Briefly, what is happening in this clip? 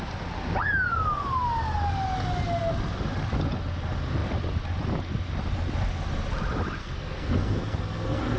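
Motorcycle riding on a wet road: heavy wind and road noise over the engine's steady low hum.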